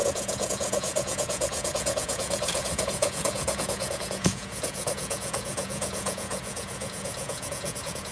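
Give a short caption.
Black pen rubbing back and forth on paper as dark shading is filled in, faint.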